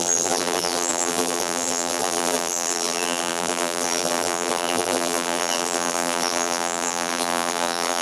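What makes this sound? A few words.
outdoor ambience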